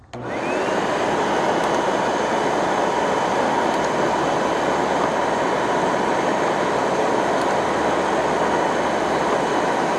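Hoover WindTunnel 2 upright vacuum switched on about half a second in, its motor whining up to speed and then running steadily, before being switched off and winding down near the end. The brush roll isn't turning, which the owner takes for a probably broken or popped-off belt.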